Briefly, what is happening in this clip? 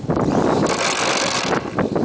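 Wind buffeting the microphone in uneven gusts, a loud rumbling rush.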